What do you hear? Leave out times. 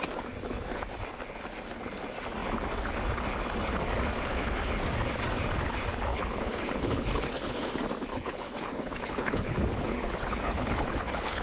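Steady rush of wind buffeting the microphone and tyre noise from a mountain bike riding along a dirt trail, with a few sharp knocks from the bike over bumps.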